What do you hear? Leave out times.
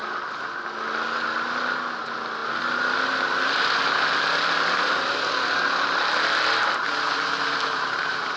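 Dirt modified race car's V8 engine at racing speed, heard from inside the car. The pitch climbs and drops back over and over as the car accelerates down the straights and lifts into the turns.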